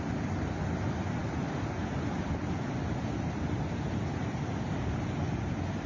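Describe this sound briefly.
Water pouring through the open spillway gates of the Sardar Sarovar Dam, a loud, steady, unbroken rush.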